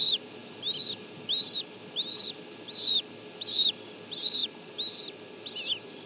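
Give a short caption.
Bald eagle chicks begging during a feeding.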